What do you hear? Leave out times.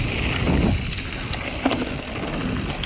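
Mountain bike ridden fast down a rough dirt and stone trail, giving a loud, dense rush of riding noise.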